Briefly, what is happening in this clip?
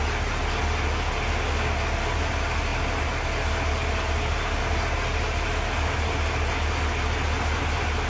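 1965 Cadillac Eldorado's 429 V8 idling with a steady low hum while the power convertible top folds down and rises again.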